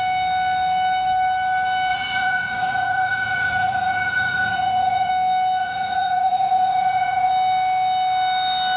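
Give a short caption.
Outdoor tornado warning siren sounding a loud, steady tone.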